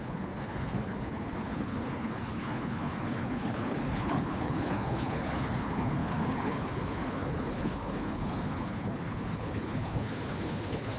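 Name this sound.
traffic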